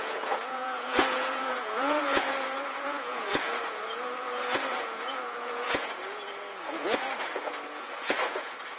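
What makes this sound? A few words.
power hammer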